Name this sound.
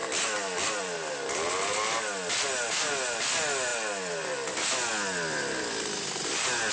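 chainsaw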